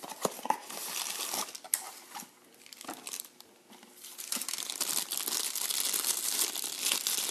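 Cardboard blind box being torn open, with sharp tearing and clicking. After a short lull about two seconds in, the shiny foil bag from inside the box crinkles continuously as it is handled.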